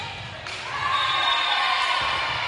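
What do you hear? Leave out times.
Spectators' voices in a gym, with a volleyball bouncing on the hardwood court and a few sharp hits.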